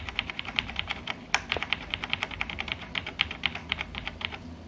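F12 key on a desktop computer keyboard tapped rapidly and repeatedly, several clicks a second, stopping about four and a half seconds in: the boot-menu key being pressed while the PC restarts.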